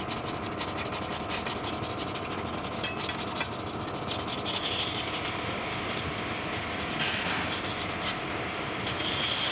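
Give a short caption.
Bristle brush scrubbing the front of a Toyota FJ's V6 engine block around the timing-cover face.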